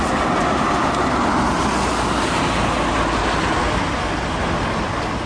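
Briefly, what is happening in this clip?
Road traffic.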